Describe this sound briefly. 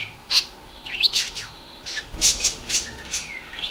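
Budgerigar chattering.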